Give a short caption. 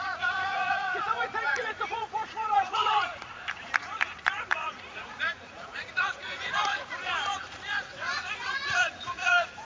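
Nearby people's voices talking and calling out throughout.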